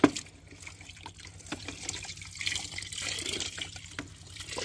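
Muddy water sloshing and dripping in a plastic tub as a plastic toy vehicle is dunked and rubbed clean, with small clicks of plastic and a sharp knock about a quarter second in.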